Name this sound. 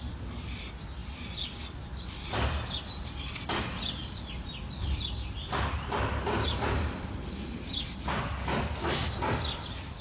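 scraping on stone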